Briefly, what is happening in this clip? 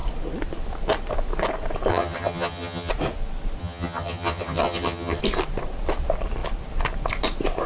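Close-miked chewing of a big mouthful of spicy bibimbap and braised kimchi: irregular wet crunches, clicks and smacks.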